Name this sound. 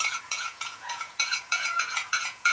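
stirring spoon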